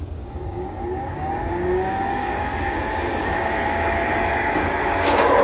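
Sharper Image Sound Soother's built-in motor fan running with a whir that rises in pitch and grows louder. Near the end a few clicks come as the top is handled and pulled open, which changes the pitch of the white noise, and the noise gets louder.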